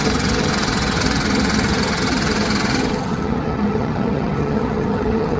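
Pulsed magnetic therapy machine running a treatment: a rapid, even mechanical pulsing over a steady hum. A bright hiss over it cuts off about two and a half seconds in.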